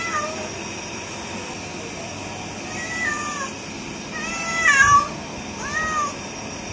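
Tabby cat meowing about five times, short calls that rise and fall in pitch, the loudest one a little past the middle: the cat calling to be fed.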